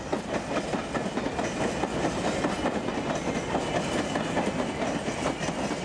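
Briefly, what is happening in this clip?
Ballast train passing close by: the diesel locomotive goes by first.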